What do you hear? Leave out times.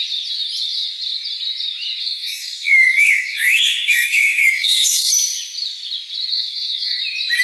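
Several songbirds singing and chirping.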